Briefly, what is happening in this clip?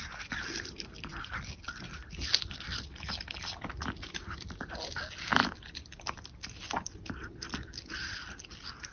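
Long-coat Chihuahua biting and chewing a wedge of watermelon: a long run of small, quick crunches and mouth clicks, faint overall.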